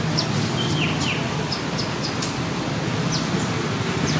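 Small birds chirping in scattered short, high, falling notes, every half second to a second, over a steady low outdoor hum.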